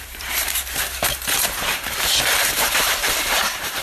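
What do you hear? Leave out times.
Stiff plastic mesh damp-course sheet crinkling and rustling as it is handled and wrapped around a leek, with irregular small clicks and crackles.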